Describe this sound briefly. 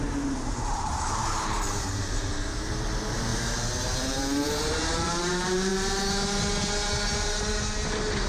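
Rotax Max Senior 125cc two-stroke single-cylinder kart engine at racing speed, heard onboard: the engine note climbs along the straights and falls sharply when the driver lifts for corners.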